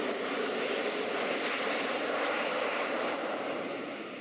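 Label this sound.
jet engine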